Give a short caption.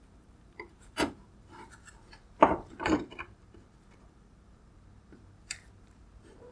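Irregular plastic clicks, snaps and rubbing as gloved hands pop plastic rivets out of the wire harness bracket on a 2016 Mercedes-Benz GLE LED headlight, with a few heavier knocks among them.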